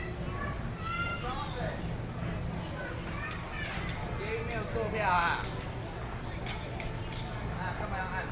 Chungli station, Taoyuan County - Station entrance
in the Station entrance, Zoom H4n+ Soundman OKM II
Zhongli City, 健行路地下道, 12 August 2013